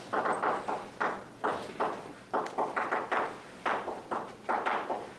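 Chalk writing on a blackboard: a quick, irregular run of sharp taps and short scratchy strokes, stopping shortly before the end.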